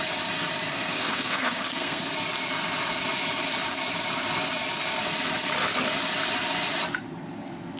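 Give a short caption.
Plastic packaging rustling and knocking as a bag of frozen shrimp is handled.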